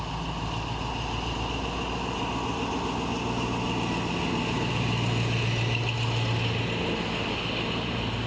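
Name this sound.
diesel train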